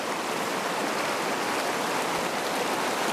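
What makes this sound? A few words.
river rapid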